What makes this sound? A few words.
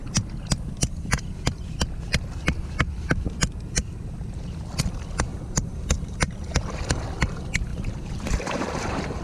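water lapping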